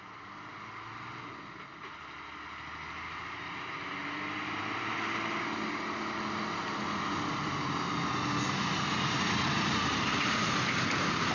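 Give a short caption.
Fire engine driving past.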